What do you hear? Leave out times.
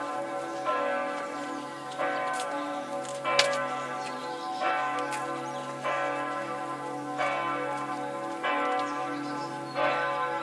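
Two large swinging church bells, the cathedral's middle bell and weekday bell, ringing together.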